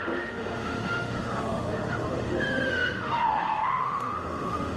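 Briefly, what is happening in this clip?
Chevrolet C6 Corvette's V8 revving up and falling back again and again as it is driven hard through an autocross course, with tires squealing through the turns several times.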